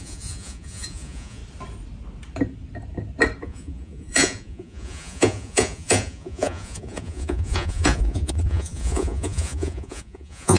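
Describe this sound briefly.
Irregular clicks, knocks, clinks and scrapes of Snapmaker Artisan parts being handled and fitted together in assembly.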